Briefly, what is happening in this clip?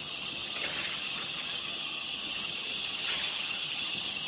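Steady, high-pitched chorus of crickets or similar insects, unbroken throughout. A handful of sharp clicks or snaps punctuate it.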